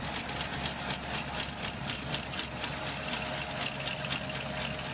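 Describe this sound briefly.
Tractor engine running under load while a Turf Pride DSA-7000 deep-tine aerifier punches its coring tines into turf, a rapid, steady mechanical clatter.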